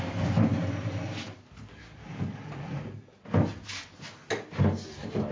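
Several sharp wooden knocks and bumps as a bathroom vanity cabinet is lifted and set down into place, with a cluster of knocks in the second half.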